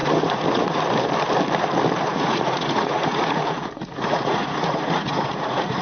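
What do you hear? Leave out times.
Hand-operated Master Slicer food chopper worked by hand, its blades chopping coarse onion slices with a loud continuous clatter.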